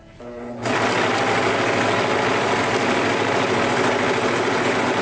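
Sewing machine starting up about a second in and then running fast and steady, stitching a ribbed knit t-shirt.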